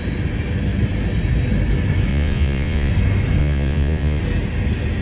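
Freight train of CSX coal hopper cars rolling past on the rails: a steady low rumble of steel wheels on track.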